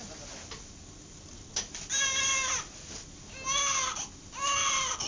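Newborn baby crying: three short, high-pitched wails in quick succession, beginning about two seconds in.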